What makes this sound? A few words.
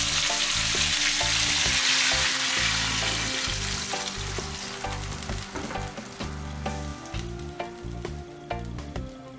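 frying food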